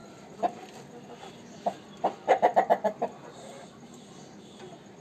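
Aseel rooster clucking: two single clucks, then a quick run of short clucks about two and a half seconds in.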